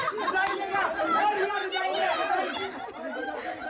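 Several people talking over one another in lively overlapping group chatter, loudest in the first couple of seconds and easing a little after about three seconds.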